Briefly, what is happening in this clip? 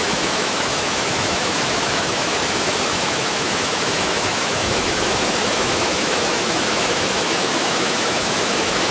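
Loud, even hiss like white noise or static.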